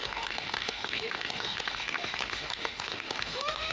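Roadside spectators clapping rapidly and unevenly as runners pass, with scattered wordless cheering voices mixed in.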